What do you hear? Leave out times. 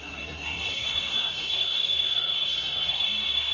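Many motorcycles riding past together, their engines running with rising and falling revs, horns held and tooting nonstop over a crowd shouting and cheering.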